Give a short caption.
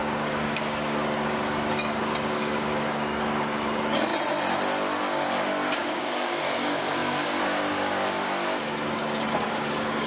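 Vibration motor of a semi-automatic manual concrete block machine running with a steady hum as the concrete in the mould is compacted.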